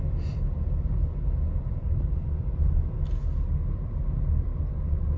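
Steady low rumble inside a Ford SUV's cabin as it rolls slowly: engine and tyre noise.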